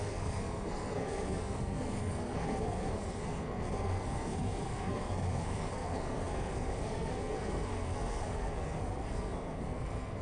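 Bombardier T1 subway train running between stations, heard from inside the car: a steady running noise of wheels on rails.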